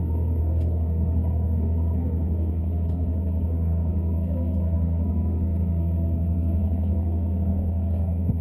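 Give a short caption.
Diesel express train heard from inside the passenger car.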